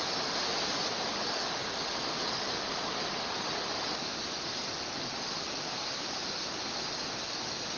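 Steady rushing of a shallow, rocky river flowing over stones.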